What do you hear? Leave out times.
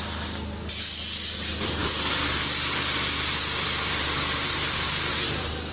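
Water spraying from a hose onto a road bike.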